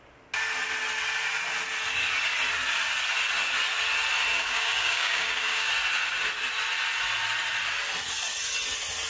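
Yellow cordless power drill boring into a wall, starting suddenly about half a second in and then running steadily.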